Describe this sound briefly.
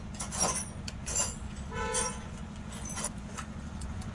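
Metal hand tools and bolts clinking and scraping against a Bajaj Maxima Z engine's crankcase cover as its bolts are fitted.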